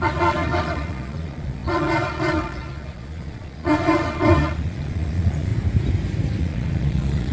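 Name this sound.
vehicle horn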